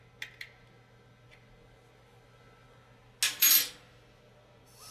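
A few small metallic clicks of the valve key on an acetylene B tank, then a loud short hiss of gas about three and a half seconds in as the cylinder valve is opened and the regulator and hose fill. A steadier, quieter hiss with a faint whistle starts near the end.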